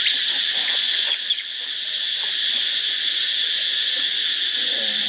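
Steady high-pitched buzzing of a forest insect chorus. A quick rising squeak sounds right at the start, a few sharp clicks come about one and a half seconds in, and a short low call is heard near the end.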